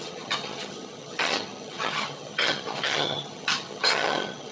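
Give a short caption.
Two short spells of arc welding on a steel frame, each a steady crackling hiss.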